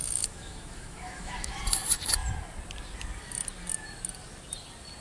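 A rooster crowing once, a drawn-out call that rises and falls, starting about one and a half seconds in. A few short sharp clicks sound as well, and there is a low rumble throughout.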